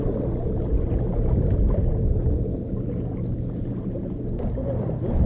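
A loud, steady low rumble, with faint clicks and rustles from gloved hands rigging a lure on a fishing rod.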